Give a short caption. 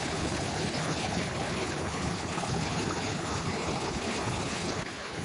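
Shallow mountain stream rushing steadily over rocks and through the arches of a low stone footbridge, a continuous even wash of water.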